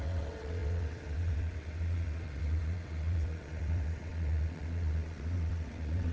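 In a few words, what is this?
diesel engine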